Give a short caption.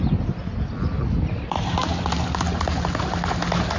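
A swan running across the water to take off.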